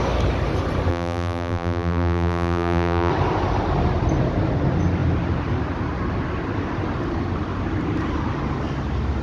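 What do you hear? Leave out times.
A small-profile Berlin U-Bahn train passes close by with a steady high wheel squeal and a rhythmic clatter of wheels over the rails.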